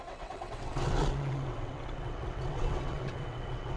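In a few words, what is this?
truck engine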